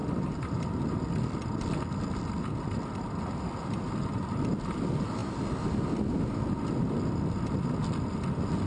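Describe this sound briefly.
Wind rushing over a handlebar-mounted GoPro Hero 2 on a moving bicycle: a steady, loud low rumble.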